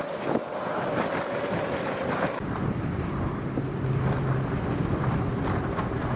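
Strong squall wind buffeting the microphone: a loud, steady rushing roar with gusts. It turns heavier and lower, more of a rumble, about two seconds in.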